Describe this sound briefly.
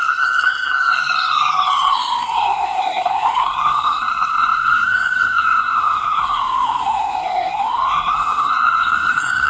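Ambulance siren in wail mode.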